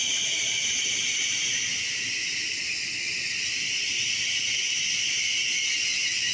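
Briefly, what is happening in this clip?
Caravaggio double-deck electric train drawing alongside the platform, growing steadily louder as it approaches, with a loud high-pitched squeal that wavers up and down in pitch as the carriages pass.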